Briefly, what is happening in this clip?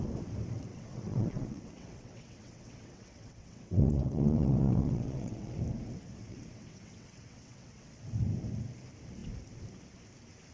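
Steady hiss of heavy rain in a thunderstorm.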